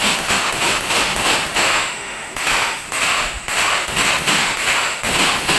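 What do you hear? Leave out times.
Rapid handgun fire.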